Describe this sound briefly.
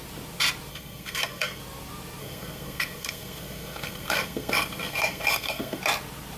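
X-Acto hobby knife scraping and clicking against painter's tape and the hard plastic of a 3D-printed helmet as the tape is cut along a seam.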